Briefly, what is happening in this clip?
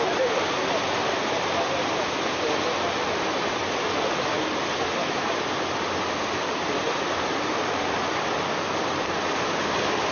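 Surf and rushing water, with the engine of a wooden fishing boat running as it passes close through the channel.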